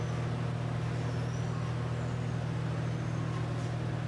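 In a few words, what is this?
dog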